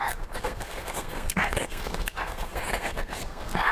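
Close-miked wet chewing of raw garlic, with many small mouth clicks. Four short, breathy bursts of air come through the chewing, near the start, about one and a half seconds in, about three seconds in and near the end.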